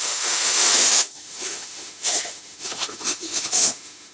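A gift bag rustling as a hand rummages in it for the next item: one long rustle that grows louder and stops after about a second and a half, then several shorter rustles.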